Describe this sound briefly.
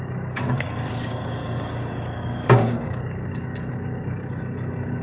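Engine of a loader carrying a grapple attachment, running steadily at an even pitch.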